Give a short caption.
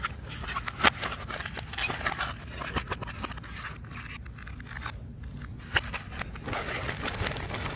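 Hands assembling a 3D puzzle: irregular clicks, snaps and scrapes as the pieces are handled and fitted together.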